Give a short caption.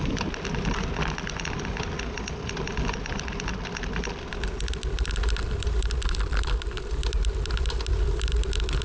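Vehicle ride noise: a steady rumble of the moving vehicle with many small clicks and rattles.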